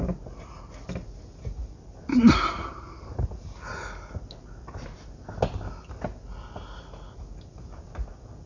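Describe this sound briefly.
Rustling and scraping of car carpet and plastic trim being worked and pushed into place in a footwell.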